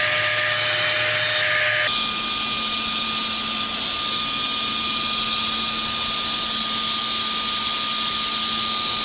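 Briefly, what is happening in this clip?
Hand-held hair dryer running steadily, a whine over rushing air, blowing a towel-wrapped dog dry.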